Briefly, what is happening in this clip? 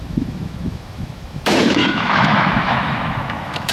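Three shots from a Gewehr 98 bolt-action rifle in 8x57mm Mauser.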